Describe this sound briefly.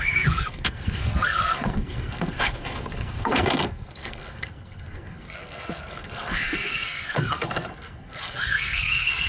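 Sounds of fighting a hooked snook on a spinning rod from a small skiff: water lapping the hull and wind rumbling on the microphone.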